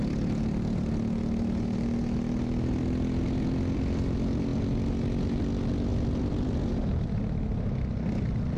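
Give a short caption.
Briggs & Stratton LO206 single-cylinder four-stroke kart engine racing at full throttle, its pitch climbing steadily down a straight.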